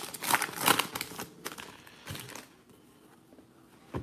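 Foil wrapper of a basketball trading-card pack crinkling and tearing as it is ripped open, in a run of rustles over the first couple of seconds and a shorter one a little later.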